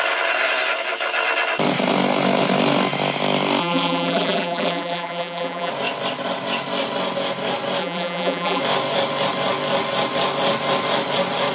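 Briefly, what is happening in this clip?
A 300-watt Italia electric hand mixer running steadily, its beaters whipping chilled liquid cream in a plastic bowl.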